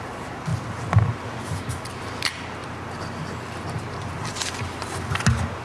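Papers and a document folder handled on a table close to a microphone: a few soft knocks and light clicks and a brief paper rustle over steady hiss.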